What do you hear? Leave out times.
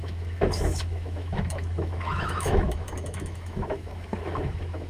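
Water slapping and knocking against the hull of a small fishing boat drifting with its engine switched off, in irregular small splashes and knocks over a steady low hum.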